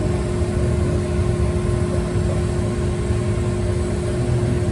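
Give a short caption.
Shop machinery running with a steady drone and a constant hum, unchanging throughout.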